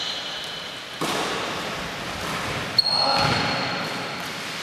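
Basketball bouncing and knocking on a wooden gym floor, echoing in the large hall: a sharp knock about a second in, then about three seconds in a sharp click followed by a high ringing tone, with players' voices faint underneath.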